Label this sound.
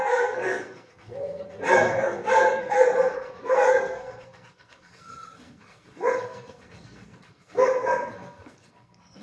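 dog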